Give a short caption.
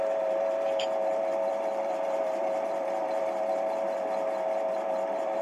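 Boring machine running steadily with a constant, even whine as its spindle turns in the big-end bore of a ZIL-130 connecting rod, machining the bore to restore the rod's geometry.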